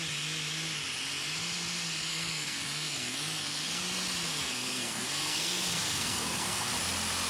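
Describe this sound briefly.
Light super stock pulling tractor's turbocharged engine at full power dragging a weight-transfer sled.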